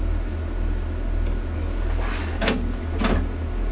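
Class 142 Pacer railbus's underfloor diesel engine running with a steady low drone, heard inside the driving cab. About two and a half seconds in come two short, sharp hissing clicks, half a second apart, from the cab's driving controls.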